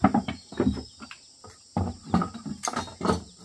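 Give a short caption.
A run of irregular knocks and thumps, a dozen or more, over a steady high insect buzz.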